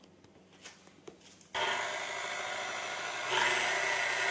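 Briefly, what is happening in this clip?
KitchenAid Classic Plus stand mixer motor, running on freshly replaced brushes.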